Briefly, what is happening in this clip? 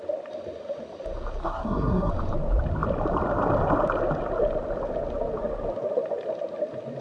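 Underwater ambience.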